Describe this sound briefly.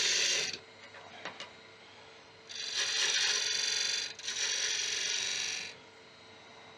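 Turning tool cutting the outside of a spinning acacia blank on a wood lathe, taking down its diameter.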